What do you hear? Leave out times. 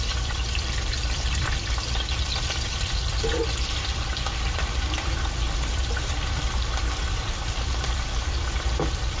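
Sliced onions and bell peppers sizzling as they sauté in hot oil in a skillet, a steady crackle. A few light clicks sound over it.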